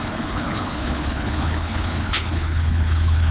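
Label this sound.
dump truck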